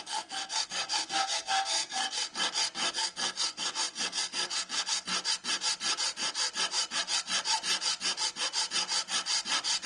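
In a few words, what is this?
file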